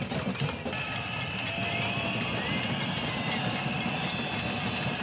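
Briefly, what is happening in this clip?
Din of a large protest crowd at a pot-banging cacerolada.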